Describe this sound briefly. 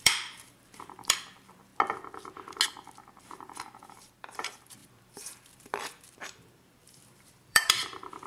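Metal spoon stirring chopped vegetables in a ceramic baking dish: sharp clinks of the spoon against the dish, with two stretches of rapid scraping.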